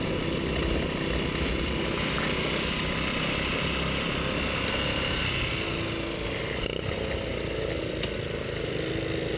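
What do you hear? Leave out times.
Small trail motorbike engine running under way, heard from the bike itself, its note rising and falling as the throttle changes, over a steady rumble with a few short knocks.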